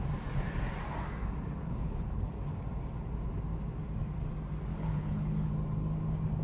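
Car driving, heard from inside the cabin: a steady low rumble of engine and tyre noise. There is a brief rise in hiss about half a second in, and the engine's steady hum grows stronger from about four and a half seconds in.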